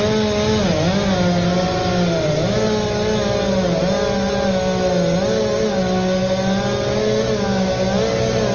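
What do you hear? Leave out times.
Chainsaw cutting through a maple trunk.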